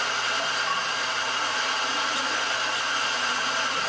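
Electric espresso grinder motor running steadily, grinding coffee beans for a shot of espresso.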